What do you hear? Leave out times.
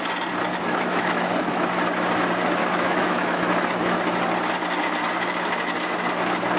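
Farm machinery running steadily: tractor engines and forage harvesters making a continuous loud mechanical drone.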